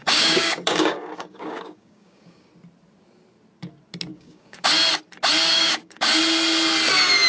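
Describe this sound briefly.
Black & Decker LDX120C 20-volt cordless drill driving a 3.5-inch screw into wood in short trigger pulls.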